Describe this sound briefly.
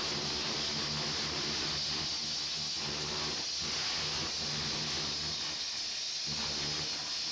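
Kärcher pressure washer blasting a high-pressure water jet into a wooden board.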